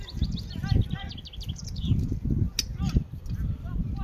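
Voices calling out across an American football field, with a quick run of short high chirps in the first second and an uneven low rumble. A single sharp click comes a little before three seconds in.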